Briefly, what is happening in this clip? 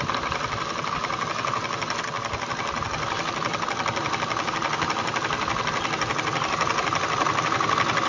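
Homemade model single-cylinder engine running steadily: a syringe piston worked by a crank from a ball-bearing wheel, belt-linked to a small DC motor. It makes a fast, even rattle with a steady whine.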